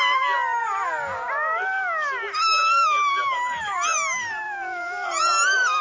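A litter of blind newborn puppies crying together: several high, wavering whines overlapping and sliding up and down in pitch without a break.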